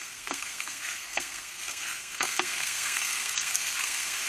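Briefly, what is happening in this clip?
Magpie pecking at a wire-mesh peanut feeder.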